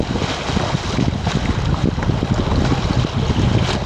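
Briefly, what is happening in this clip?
Choppy river rapids rushing and slapping against a kayak riding through a wave train: a continuous loud rush of water broken by many small splashes.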